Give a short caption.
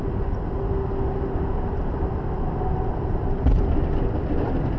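Vehicle driving on the road heard from inside the cab: a steady rumble of engine and tyres.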